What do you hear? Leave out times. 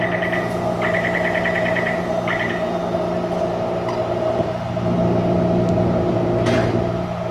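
Taipei Metro C321 electric train standing at the platform with its doors closing.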